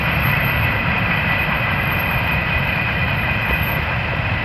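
Freight train moving away down the line: a steady low rumble of the train rolling over the rails, with a thin steady high whine over it, slowly fading.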